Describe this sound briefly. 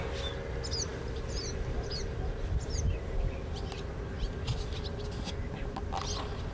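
Swallows calling as a flock flies over, many short high chirps scattered throughout.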